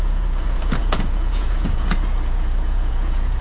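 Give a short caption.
Caterpillar 3406B inline-six diesel of a cabover semi running under way, heard from inside the cab as a steady low drone with cab rattles and a few sharp clicks.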